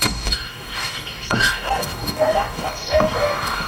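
Steel cleaver chopping garlic on a thick wooden chopping board: three sharp knocks, the second and third more than a second apart, with lighter taps between.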